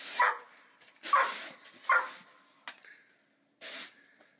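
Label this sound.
dog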